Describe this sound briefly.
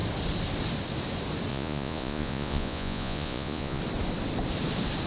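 Loud, continuous rushing of whitewater rapids around a kayak, recorded close to the water on an action camera.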